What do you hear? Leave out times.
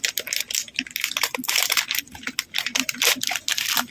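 Plastic spaghetti sauce pouch crinkling and tearing in irregular crackles as a knife is pushed through it to cut it open.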